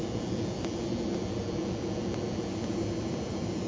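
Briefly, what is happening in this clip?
Steady low rumble with a constant hum, the drone of city and building machinery, with no bird calls.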